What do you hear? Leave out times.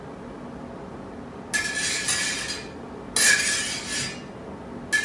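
Smallsword blades meeting and sliding against each other, steel on steel.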